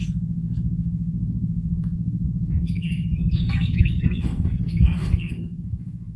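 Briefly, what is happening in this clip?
Sooty-headed bulbuls (kutilang) chirping in quick bursts of bubbly notes.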